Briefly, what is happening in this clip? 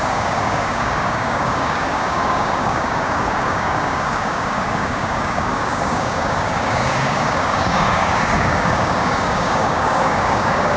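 Boeing 717's Rolls-Royce BR715 turbofans running at taxi power.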